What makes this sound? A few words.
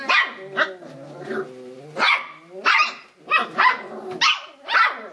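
puppy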